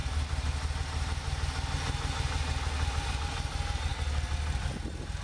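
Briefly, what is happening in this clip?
Porsche 911 SC's air-cooled flat-six engine idling steadily, with a few sharp clicks and knocks over it.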